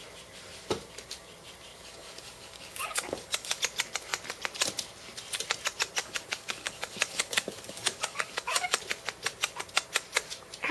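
Shih Tzu dogs, a mother with her tiny puppies, making quick clicking sounds, about three or four a second. Near the end a dog gives one short squeal that rises and falls.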